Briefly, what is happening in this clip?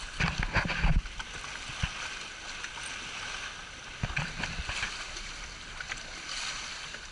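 Water rushing past the hulls of a Hobie Cat catamaran sailing fast, with spray hitting the camera and repeated sharp splashes and knocks, a few of them loud low thumps.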